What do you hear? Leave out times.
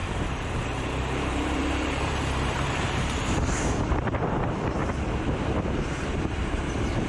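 Wind buffeting the microphone of a small motor scooter on the move, over its engine and road noise.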